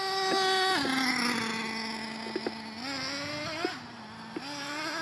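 Small nitro engine of a Traxxas T-Maxx RC monster truck running: a steady high whine that drops sharply about a second in as the throttle eases, holds low, then climbs and wavers toward the end.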